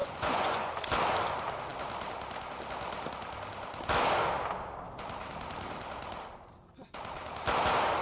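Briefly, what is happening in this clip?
Heavy gunfire: a dense stretch of rapid fire with loud shots standing out, each trailing off in an echo.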